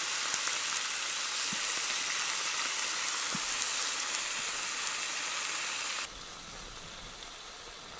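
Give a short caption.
Food frying in a pan, with a steady sizzle.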